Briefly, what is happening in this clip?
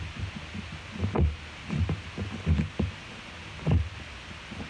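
Slime being pushed and poked back down into a glass jar with the fingers, making irregular soft pops and thumps.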